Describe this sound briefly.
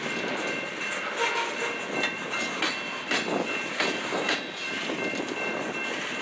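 Steel wheels of a freight train's covered hopper cars rolling over a worn bolted rail joint, clicking and clacking in quick pairs as each truck crosses it, over the steady rumble of the passing cars.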